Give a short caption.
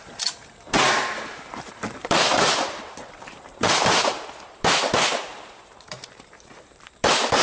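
Pistol shots in a rapid, uneven string, often two in quick succession, each a sharp crack with a short echo, as the shooter fires a timed practical-shooting stage.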